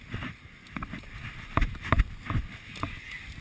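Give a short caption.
Hurried footsteps with leaves and branches brushing and knocking against a body-worn camera as its wearer pushes through dense undergrowth: irregular thumps and rustling.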